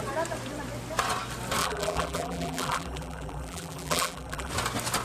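Metal cooking utensils knock against pans several times, over a faint frying sizzle and a steady low hum.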